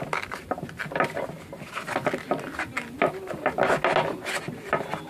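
Hands handling a cardboard headphone box and a paper quick-start guide: irregular taps, clicks and rustles of card and paper.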